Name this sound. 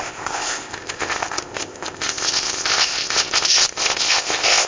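pack wrapper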